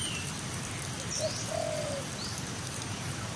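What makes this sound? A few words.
bird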